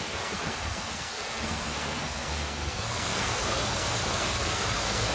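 Steady rushing outdoor noise, like wind buffeting the microphone, which grows louder and brighter about three seconds in.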